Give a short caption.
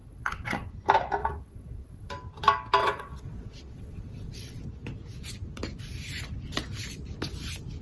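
Hands handling a metal tarot card tin and its deck.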